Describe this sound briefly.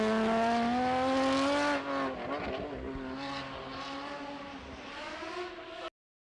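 Mid-mounted, naturally aspirated Formula Renault 3.5 V6 of the MC2 hillclimb car revving hard. Its pitch rises and falls again and again through gear changes as the car passes.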